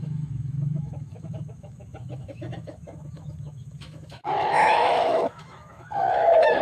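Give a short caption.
Pakhoy roosters crowing.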